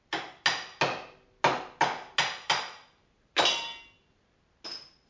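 A hammer striking metal about eight times in quick, uneven succession, each blow ringing, then one lighter blow about a second later: knocking an old carbide runner off a snowmobile ski.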